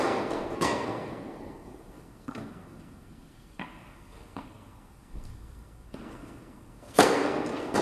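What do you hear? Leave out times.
Tennis racket striking the ball on two serves, each a sharp crack with a long hall echo.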